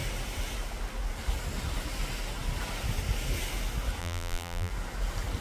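Wind buffeting the microphone on the deck of a moving cruise ship, a steady uneven low rumble over the rush of the sea below.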